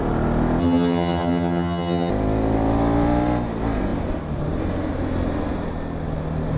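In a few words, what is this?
motorcycle engine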